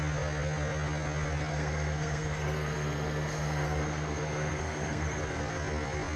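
Steady low electrical hum with a faint hiss under it: room tone. A louder hissing noise cuts off abruptly in the first instant.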